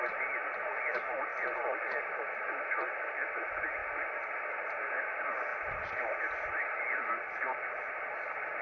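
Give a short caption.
Single-sideband voice received on the 2.4 GHz band from a Yaesu FT-847 transceiver's speaker.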